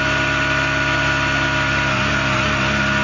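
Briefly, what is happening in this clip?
The engine of a tractor-mounted hydraulic tree spade, held at high, steady revs with a whine on top while the spade blades are driven into the soil around a young tree.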